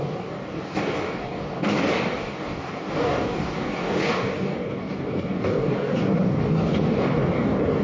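Loading-dock clatter: a pallet jack and loaded pallets rumbling and knocking over the metal dock plate and trailer floor, with several sharp bangs, the loudest about one and a half seconds in, over a steady mechanical hum.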